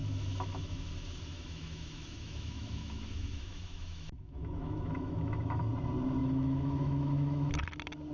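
Wake boat's inboard engine running under steady load over the rush of water from the wake, with a short clatter of knocks about seven and a half seconds in; near the end the engine note falls away as the boat slows.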